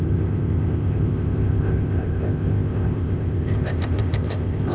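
Theme-park ride vehicle running: a steady low mechanical hum with rushing noise, and a quick run of about six sharp clicks a little past three and a half seconds in.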